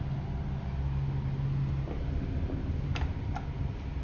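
A steady low mechanical hum over a low rumble, the hum cutting off about two seconds in, then two short sharp clicks about a third of a second apart.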